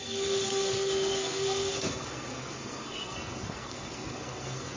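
Steady motor drone with a hum tone, louder for the first two seconds, and a single light click about two seconds in.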